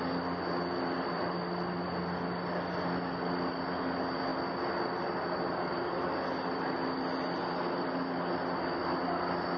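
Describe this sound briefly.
Metro train standing at an underground station platform: a steady, loud mechanical drone with a low hum of several tones, unchanged throughout.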